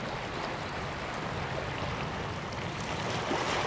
Tide, sound of the waves
Zoom H2n MS +XY